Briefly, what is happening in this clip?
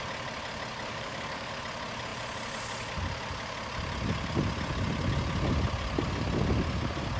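Heavy truck diesel, the Cat engine of a Peterbilt 385, idling steadily.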